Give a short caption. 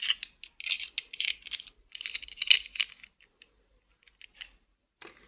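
Hands handling small plastic dolls and their snap-on plastic gowns: irregular rustling and plastic clicks and rattles.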